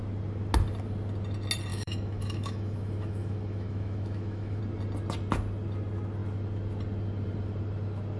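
A few sharp clicks and clinks as thin wooden skewers are handled and pushed into a steamed cauliflower on a ceramic plate, the loudest a short ringing clink about one and a half seconds in. A steady low hum runs underneath.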